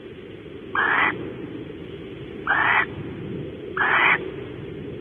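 Barn owl calling: three short, harsh screeches, each under half a second, spaced one to two seconds apart, over a steady low background noise.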